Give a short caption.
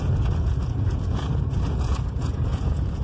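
Cabin noise of a Volkswagen Gol driving on a dirt road: a steady low rumble of engine and tyres, with frequent small knocks and rattles over the rough surface.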